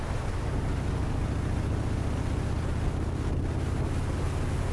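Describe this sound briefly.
Steady wind noise rushing over the microphone at road speed, with the low drone of a Harley-Davidson V-twin motorcycle engine underneath.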